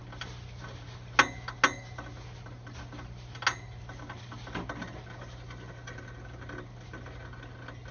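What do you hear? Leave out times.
Small rodents moving about in plastic habitat cages: light, irregular clicking and scratching of claws on plastic and dry bedding.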